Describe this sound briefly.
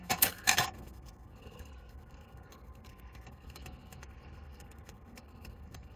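Metal hand tools and starter-motor parts clinking and clattering.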